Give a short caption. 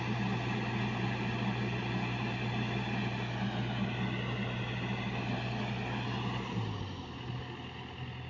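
Yanmar combine harvester's diesel engine running steadily at working speed while the unloading auger discharges threshed rice grain.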